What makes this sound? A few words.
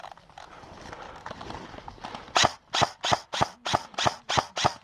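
airsoft gun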